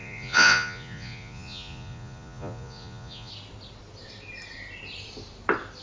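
A metal spoon spreading a thick chocolate cream-cheese filling in a glass dish clinks sharply against the glass twice, once about half a second in and again near the end, with a faint tap in between.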